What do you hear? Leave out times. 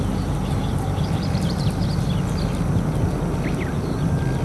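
Outdoor ambience.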